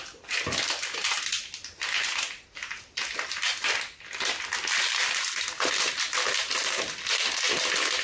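Plastic tofu packaging crinkling and crackling as the tofu is squeezed to drain its water and the wrapper is peeled off the block. The crinkling is irregular and grows busier in the second half.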